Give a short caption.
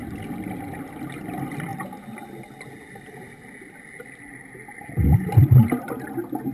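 Underwater sound on a scuba dive.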